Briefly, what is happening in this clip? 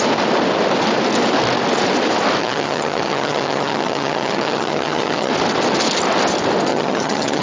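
Mountain bike rolling fast down a rough gravel and stone trail: a steady rush of tyre noise and wind on the microphone, with occasional knocks as the bike jolts over stones.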